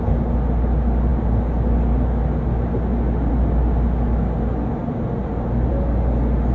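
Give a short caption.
Steady low hum and rumble inside a stationary N700 Shinkansen passenger car standing at a station platform.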